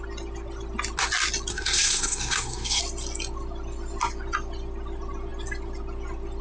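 A small cardboard box being handled and opened by hand: a quick run of clicks, taps and scraping as it is turned over and its flap worked loose, then a few single taps. A steady low hum lies underneath.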